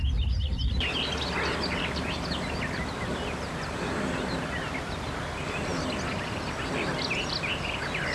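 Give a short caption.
Many small birds chirping and twittering together over a steady outdoor hiss.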